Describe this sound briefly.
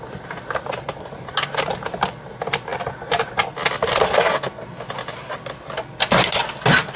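A Big Shot die-cutting machine being cranked and its cutting plates and die being handled: a run of small clicks and plastic clacks.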